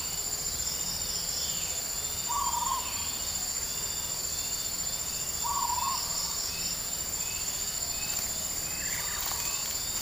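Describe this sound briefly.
Insects buzzing steadily at a high pitch.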